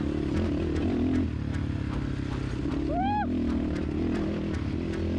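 Dirt bike engine running steadily under way along a trail, heard from the rider's position. About three seconds in, a short call rising then falling in pitch sounds over it.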